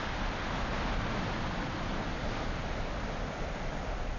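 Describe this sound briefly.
Ocean surf.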